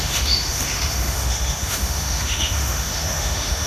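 Low, uneven rumble of wind buffeting the microphone, with small birds giving short, high chirps several times.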